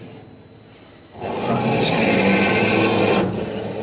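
A 3D printer's gantry and print-head carriage pushed by hand along its linear rails, a steady rolling, rubbing sound that starts after a brief quiet moment, lasts about two seconds, then goes on fainter.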